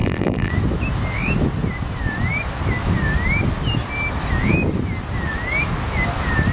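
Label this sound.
songbird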